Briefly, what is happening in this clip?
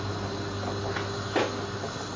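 Steady hiss with a low hum under it.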